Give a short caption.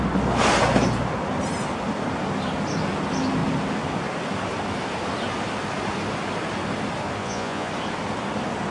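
A motor vehicle passing on a nearby street.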